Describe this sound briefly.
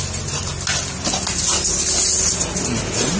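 Scattered clinks and knocks of an aluminium drink can mouthed and carried by a dog, over a steady low hum.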